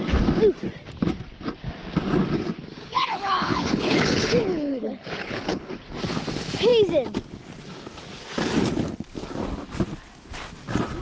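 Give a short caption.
Snowboard sliding and scraping over snow, with rough wind and rushing noise on the camera microphone and scattered scrapes and knocks.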